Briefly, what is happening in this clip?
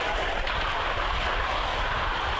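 A car climbing a steep, wet street, its engine revving as the tyres spin and skid on the slick pavement.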